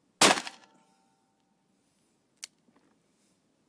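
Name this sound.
revolver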